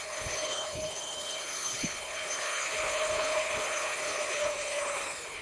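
Homeika cordless stick vacuum, used as a handheld on sofa cushions, running with a steady high whine over its airflow hiss, with a few soft bumps. About four and a half seconds in it is switched off and the whine falls away as the motor spins down.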